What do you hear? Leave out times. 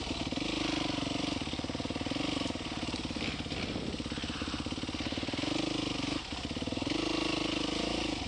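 Dirt bike engine revving up and falling back again and again as the throttle is worked on a trail ride, with wind and trail noise.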